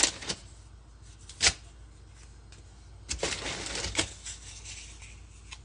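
Dry rectangular biscuits being handled and laid onto a layer of cream in a glass dish: a few light clicks and taps, with a short stretch of rustling about three seconds in.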